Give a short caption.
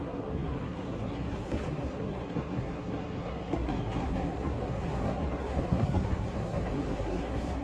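R160 New York City subway train running on the track, heard from inside the car: a steady rumble with wheels clicking over the rail joints.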